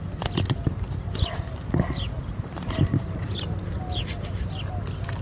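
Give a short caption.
Birds chirping in short, high, falling notes, with a few sharp knocks and taps from a plastic bottle being handled.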